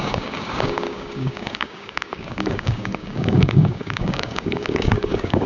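Rustling and crackling of a woven plastic sack of land crabs being handled, a dense run of short clicks and scrapes.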